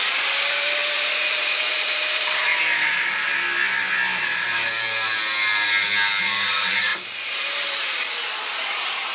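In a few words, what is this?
angle grinder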